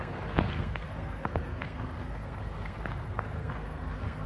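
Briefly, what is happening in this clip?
Surface noise of an old film soundtrack.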